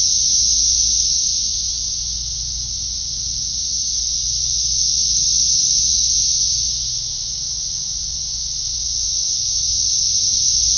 Soundscapes > Nature
Cicadas: Small Creek
Brood XIV of 17 year cicadas emerged on 19 May 2025 in the Bluegrass region of central Kentucky, USA. It was a few days before they began singing. Over the course of about 2 weeks, the singing increased, and was at its peak in the afternoons. At first each insect was swelling at his own rate, but over the course of several days, the swelling became synchronized. This recording was made on 4 June 2025, beginning at 16:29 in a wooded area near a small creek. Temperature was about 30.5 degrees Celsius. Very little wind. In addition tot he cicadas, you may hear a distant lawn mower, an occasional flyby of a single engine prop plane, ands occasional birds- a woodpecker and a mourning dove. Microphone was a Joesphson C700S. MS output was encoded to LR stereo in post. Field recorder was a Sound Devices MixPre 10-2.
field-recording, insects, MS-recording, nature, summer